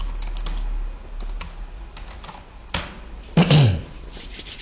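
Typing on a computer keyboard: a run of sharp key clicks. About three and a half seconds in, a short voiced murmur falls in pitch, then the clicking goes on.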